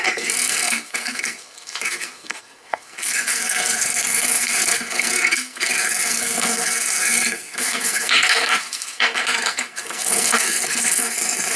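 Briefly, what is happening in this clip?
Hand abrasion of a wooden axe handle.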